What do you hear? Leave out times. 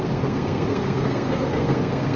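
Truck-mounted borewell winch running steadily: its belt-driven open gear train turns a large reel of pipe, giving a continuous machine noise.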